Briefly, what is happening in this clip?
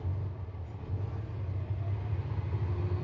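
Cummins ISL9 diesel engine of a 2012 NABI 40-SFW transit bus, heard from inside the bus.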